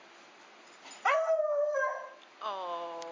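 A dog giving two drawn-out, howling vocal calls while the two dogs are at play. The first is higher and lasts about a second; the second comes about half a second later and is lower, dropping slightly in pitch.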